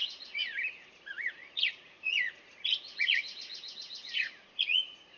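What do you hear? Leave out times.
Small songbirds calling and singing.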